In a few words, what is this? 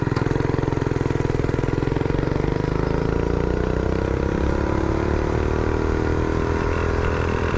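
mini bike engine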